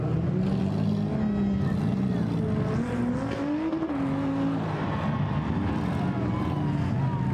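Several demolition derby cars' engines revving hard, their pitches climbing and falling over one another, as the cars shove into each other on the dirt.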